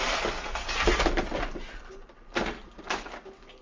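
Rustling and clatter as network cables and plastic camera hardware are handled on top of a NAS. It is loudest in the first two seconds, with two short bursts near the end.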